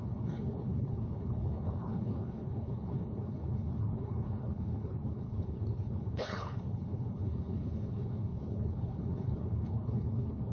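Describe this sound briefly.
Steady low road and engine rumble of a moving car, heard from inside the cabin.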